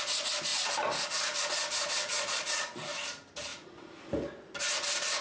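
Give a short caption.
Sandpaper on a hand block rubbing back dried white grain filler on a wooden guitar body.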